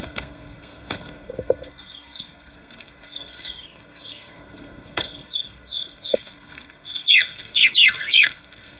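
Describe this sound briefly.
Budgerigars chirping in short, high notes while pecking at chopped greens in a clay bowl, with scattered small clicks.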